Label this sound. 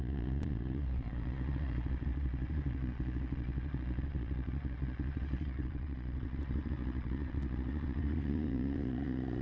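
motorcycle engine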